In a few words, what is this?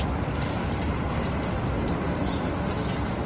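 water tap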